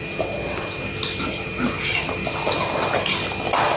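Siberian husky chewing and slurping juicy watermelon flesh from a hollowed half-rind: irregular wet smacking and clicking, with one sharp click about three and a half seconds in.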